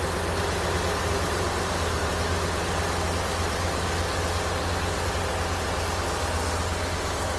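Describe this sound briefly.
Heavy diesel engine of a truck or backhoe running steadily at low revs.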